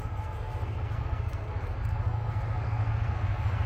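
A train passing at a distance: a steady low rumble with a faint steady ringing above it.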